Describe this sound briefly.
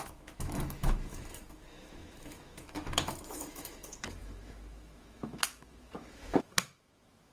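Keys jangling and the clicks and knocks of a door's lever handle and lock being worked as a door is opened, over rustling handling noise.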